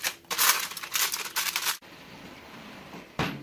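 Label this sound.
aluminium foil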